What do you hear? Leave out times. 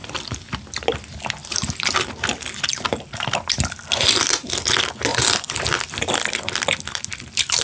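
Close-miked eating of spicy marinated raw crab: crab shell crunching and cracking under the teeth, with chewing, as a dense, irregular run of sharp crackles.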